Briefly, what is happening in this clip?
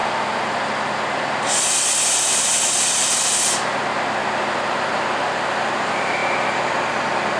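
Diesel trains running, with a Class 68 diesel locomotive drawing slowly in beside a standing Class 168 unit and giving a steady engine drone.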